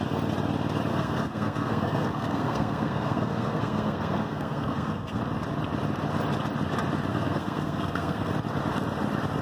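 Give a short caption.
The 22-horsepower Kohler engine of a Toro 7000 series riding lawn mower, running steadily as the mower drives across the lawn.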